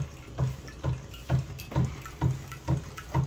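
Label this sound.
hot air engine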